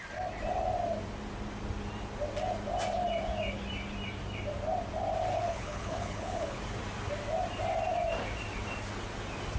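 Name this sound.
dove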